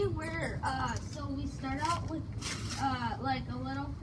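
Only speech: people talking in conversation.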